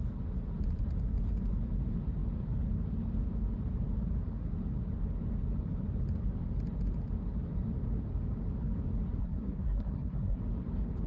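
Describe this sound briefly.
Steady low rumble of a car driving on a wet road, engine and tyre noise heard from inside the cabin. A few faint ticks come and go at irregular moments.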